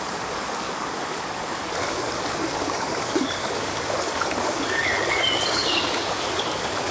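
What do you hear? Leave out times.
Steady rush of flowing water.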